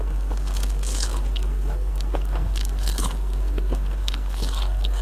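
A person chewing a mouthful of grilled fish close to the microphone, with soft wet smacks and small crackles, over a steady low hum.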